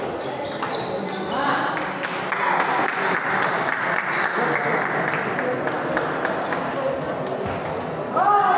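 Busy table tennis hall: scattered knocks of ping-pong balls on tables and rackets over a steady hubbub of many voices, with voices growing louder near the end.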